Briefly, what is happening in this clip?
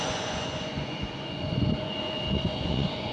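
Bombardier CRJ regional jet's rear-mounted turbofans at takeoff power, a steady high whine over a rumble as the jet rolls down the runway and climbs away.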